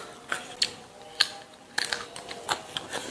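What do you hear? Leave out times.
Crisp crunching and snapping of raw leafy greens and their stems being bitten off and chewed close to the microphone, in quick irregular crunches.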